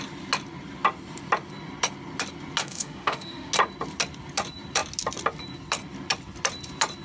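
Antique Plumb broad hatchet hewing an upright ash handle blank: quick, even chops of the steel blade into the wood, a little over two a second.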